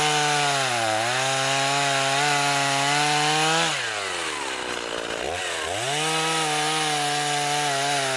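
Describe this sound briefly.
1987 Husqvarna 50 Special two-stroke chainsaw cutting through a log at full throttle.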